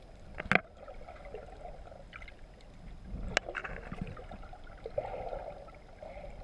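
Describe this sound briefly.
Sea water moving around an underwater camera: gurgling and sloshing.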